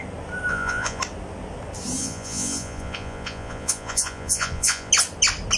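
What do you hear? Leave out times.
Rose-ringed (Indian ringneck) parakeet whistling soft notes that glide up and down.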